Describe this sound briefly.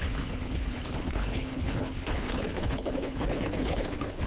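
Mountain bike riding fast down a rough, chunky dirt trail: steady wind rush on the microphone over tyre noise, with frequent short rattles and knocks from the bike over rocks and roots.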